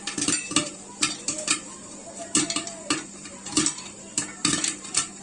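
Popcorn kernels popping inside a closed metal pressure cooker on a gas flame: sharp, irregular pops several times a second, the kernels striking the pot and lid, over a faint steady hum. The popping still going means the corn is still frying and not yet done.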